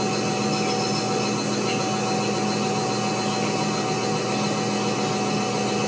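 Steady hum with an even hiss, unchanging throughout.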